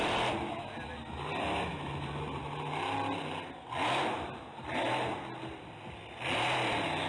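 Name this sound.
truck engine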